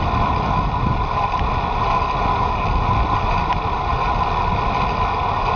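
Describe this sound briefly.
Wind buffeting the microphone of a camera on a moving bicycle.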